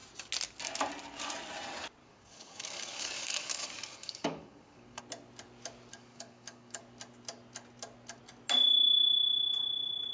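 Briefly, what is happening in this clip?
Bruno toaster oven's dials turned with rapid ratcheting clicks.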